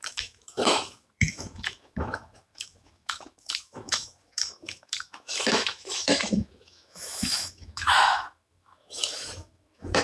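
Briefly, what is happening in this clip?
Close, wet mouth sounds of eating hot momo dumplings in thick soup: chewing and slurping in short, irregular snatches, with breaths blown to cool the hot food.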